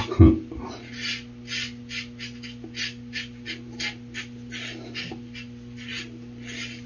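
Adjustable double-edge safety razor (a 1959 Gillette Fatboy) scraping through lathered stubble in short, quick strokes, about two or three a second. A steady low hum runs underneath.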